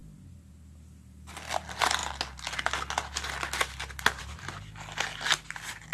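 Paper liner inside a freshly opened pipe-tobacco tin being unfolded and handled, crinkling and crackling irregularly; the crackling starts about one and a half seconds in.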